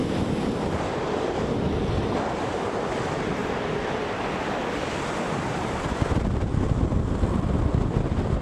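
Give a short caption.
Wind buffeting the microphone over a steady rush of skateboard wheels on the road at downhill speed.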